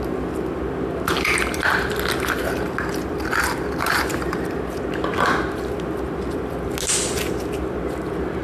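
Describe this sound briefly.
Slime being squished and pressed by hand, giving scattered sharp sticky pops and crackles in small clusters, with quiet gaps between.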